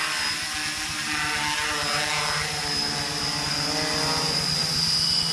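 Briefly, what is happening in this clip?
Homemade F450 quadcopter's four brushless motors and propellers buzzing in flight, the pitch rising and falling as the throttle changes.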